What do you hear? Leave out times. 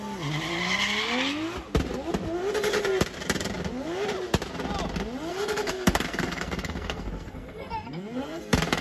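Drift car engine revving hard up and down over and over as the car slides, with sharp cracks scattered through it and tyre noise under the engine.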